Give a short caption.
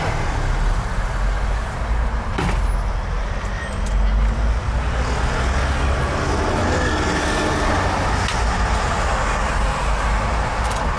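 Outdoor street background noise: a steady low rumble and hiss, broken by a few sharp clicks or knocks.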